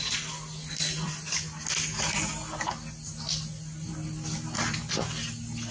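Irregular sharp crunches and snaps, the loudest about one to two seconds in, as macaques bite and handle food among leaves and twigs, over a faint steady low hum.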